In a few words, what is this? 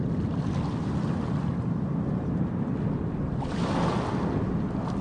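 rushing noise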